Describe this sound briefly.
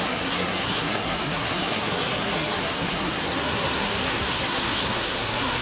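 Mountain stream cascading down a narrow limestone gorge, a loud, steady rush of falling water.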